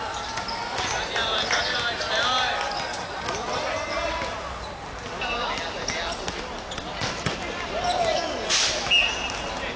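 Players' voices calling out across an outdoor futsal court, with a couple of sharp football thuds. A short, shrill referee's whistle blast near the end signals the free kick.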